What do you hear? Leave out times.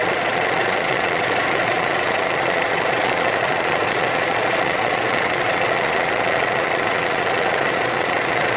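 Small diesel engine on a concrete mixer running steadily at an even speed.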